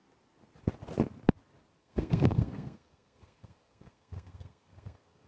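Handling noise from a DJI Osmo Mobile 3 smartphone gimbal on its mini tripod: three sharp clicks about half a second in, then a longer dull knock and rub, and a few faint taps near the end.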